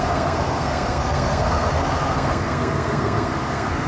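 Steady rumble of a motor vehicle on the move: engine and road noise, with a faint hum that fades out about two and a half seconds in.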